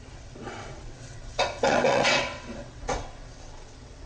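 A short clatter of sharp metal knocks about two seconds in, then one lighter knock a second later: handling noise of the aluminium pot on the gas stove.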